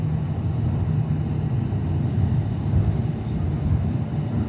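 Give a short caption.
Interior of a 2015 Gillig Advantage 29 ft low-floor transit bus on the move: its Cummins ISL9 diesel engine running under steady road and tyre noise.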